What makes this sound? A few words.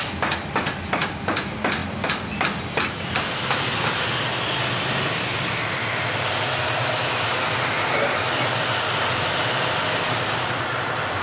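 workshop machinery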